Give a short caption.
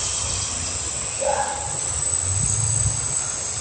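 Cicadas singing.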